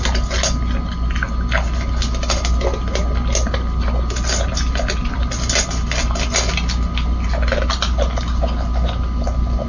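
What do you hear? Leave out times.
A Jindo dog eating from a stainless steel bowl: irregular crunching and chewing, with clicks of food and muzzle against the metal, over a steady faint hum.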